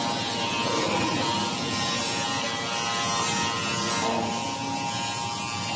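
Shanghai Henger automatic dough sheeter running, a steady mechanical hum of its motors, rollers and conveyor belts as it feeds a dough sheet and winds it onto a roller; the sound shifts about four seconds in.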